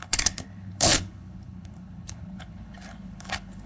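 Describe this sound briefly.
Hand-operated film tape splicer clicking and clunking as cinema film is cut and joined: sharp clicks at irregular intervals.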